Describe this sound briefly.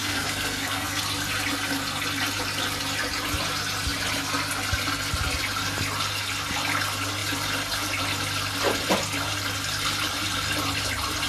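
Aquarium water circulating, with a steady trickling and bubbling from the pump and filter over a constant low electrical hum with a regular low pulse. A few faint knocks come through.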